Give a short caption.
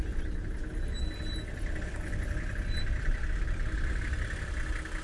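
Safari vehicle's engine idling with a steady low rumble.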